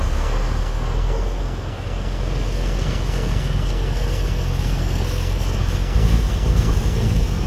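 Fishing boat's engine running under way, with wind and water noise.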